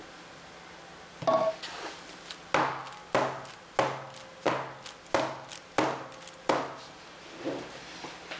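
Wooden soap loaf mold, filled with freshly poured cold process soap batter, knocked down on the work table: one thump, then seven sharp wooden knocks at an even pace of about three every two seconds, then a few softer bumps near the end. Tapping the filled mold like this settles the batter and knocks out trapped air bubbles.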